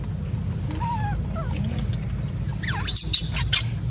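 Newborn macaque infant calling: a few faint sliding coos, then from about three seconds in a run of loud, high-pitched screams in quick succession, the distress cries of a baby monkey.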